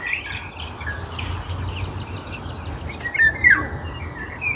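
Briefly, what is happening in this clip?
Garden songbirds chirping and singing.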